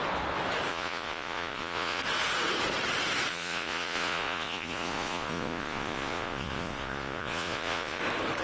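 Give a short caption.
Ice hockey play: steady scraping of skate blades on the ice, with a few sharp knocks.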